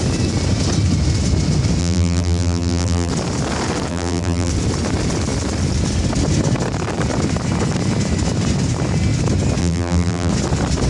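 Steady low rumble of a motorboat running on open water, mixed with wind buffeting the microphone.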